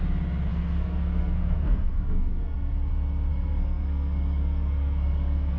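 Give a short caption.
Volvo excavator's diesel engine and hydraulics running, heard from inside the cab.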